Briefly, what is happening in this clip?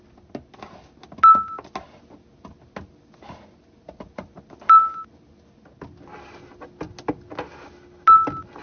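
Thin PVC plastic sheet being handled and cut with scissors: rustling, crinkling and clicking snips.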